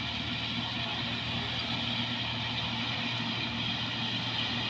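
New Holland 8070 combine harvester running steadily as it works through standing rice, its engine and threshing machinery making a continuous even drone with a low hum.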